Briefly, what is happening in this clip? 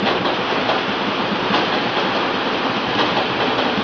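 Taiwan Railways E1000 push-pull Tze-Chiang express running past, a steady rumble of steel wheels on rail with scattered clacks at the rail joints.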